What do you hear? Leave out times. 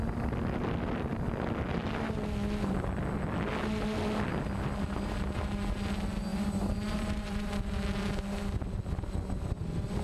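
A multirotor drone's electric motors and propellers buzzing right at its onboard camera. The hum is loud and steady, and its pitch wavers up and down a little as the drone manoeuvres.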